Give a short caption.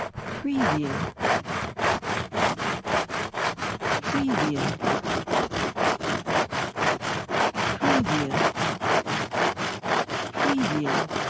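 Hand saw cutting through a piece of wood in fast, even back-and-forth strokes.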